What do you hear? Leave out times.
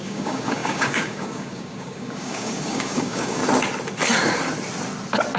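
Foam packing peanuts rustling and crackling against each other and the cardboard box as a small dog burrows through them.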